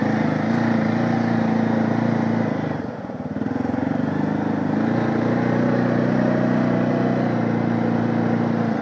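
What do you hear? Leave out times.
2009 Honda 500 ATV's single-cylinder engine running under throttle.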